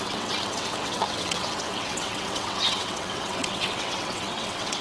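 Thin stream of water pouring from a pipe into a small glass aquarium: steady trickling and splashing with small scattered splashes, over a faint steady low hum.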